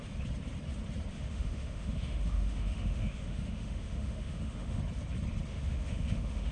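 Mutton pieces cooking in oil on high flame in an aluminium pressure cooker: a steady low rumble with faint sizzling, and a few light scrapes as a slotted spatula stirs the meat.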